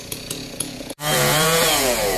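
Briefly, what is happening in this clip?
Two-stroke chainsaw cutting through the trunk of a dead mountain ash, the engine note wavering in pitch under load.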